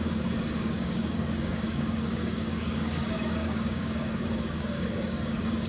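Two short, high-pitched animal squeaks near the end, the second louder, over a steady low hum and high hiss of outdoor background.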